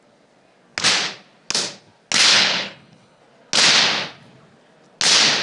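Six light whip cracks at uneven intervals, each a sharp pop that dies away in a short echo. The cracks are kept deliberately soft so a young filly gets used to the whip.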